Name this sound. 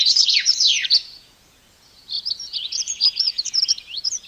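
songbird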